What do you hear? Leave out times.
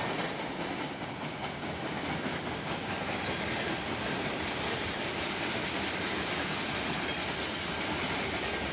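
Freight cars (covered hoppers, tank cars, box cars) rolling past on steel wheels: a loud, steady rumble and clatter of wheels running over the rail.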